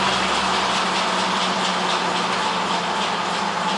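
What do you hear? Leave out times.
Double-bladed circular sawmill running and cutting through a log.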